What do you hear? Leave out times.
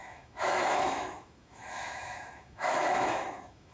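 Lion's breath (simhasana).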